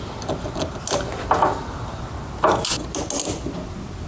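Pliers squeezing a spring hose clamp and working it onto a rubber fuel line at a plastic inline fuel filter. It makes a handful of short metallic clicks and rattles, about a second in and again around three seconds.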